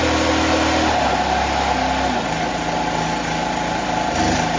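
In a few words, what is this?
welding arc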